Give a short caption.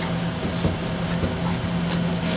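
Gloved hands and a long knife handling a giant sliced castella cake: faint taps and soft brushing over a steady low hum.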